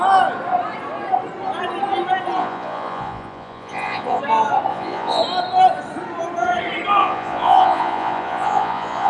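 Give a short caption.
Echoing background of a large gym hall during a wrestling match: a continuous mix of distant voices from coaches and spectators, with scattered thumps of wrestlers on the mats.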